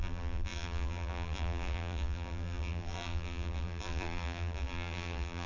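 Sparse, irregular light clicks and handling noises as 35mm film and MovieCam camera parts are handled while the film is laced, over a steady low hum.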